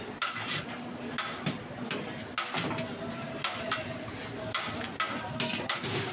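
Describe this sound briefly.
Metal serving spoons knocking and scraping against a large steel biryani platter as rice and chicken are scooped into plastic takeaway boxes.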